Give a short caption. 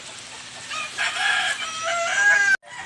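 Chickens calling: roosters crowing again and again with clucking, in clusters of overlapping calls.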